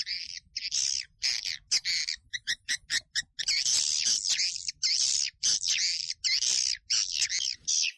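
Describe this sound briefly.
Swiftlet lure call: dense, continuous high twittering, chirps and clicks of swiftlets, the sound played to draw swiftlets into a swiftlet house.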